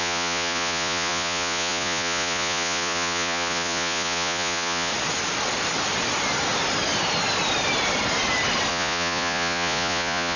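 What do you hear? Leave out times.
Harrier jump jet's Pegasus turbofan roaring steadily as the jet hovers and lands vertically.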